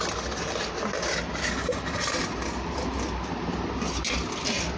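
Handling and movement noise from a phone being carried: a few scattered clicks and knocks over a steady background hiss.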